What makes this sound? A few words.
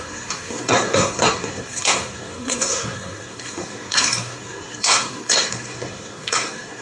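ladle stirring pot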